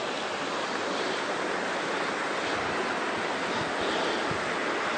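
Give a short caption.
Steady rush of a shallow mountain creek flowing over rock ledges and small riffles.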